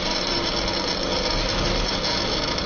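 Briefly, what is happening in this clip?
Manual metal lathe running while a single-point tool cuts a thread along a brass bolt: steady mechanical noise of the machine and cutting, changing abruptly at several edits.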